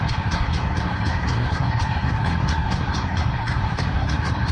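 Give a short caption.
Predator 4375 portable generator's single-cylinder gasoline engine running steadily just after being restarted with the recoil pull, a low hum with a fast even beat.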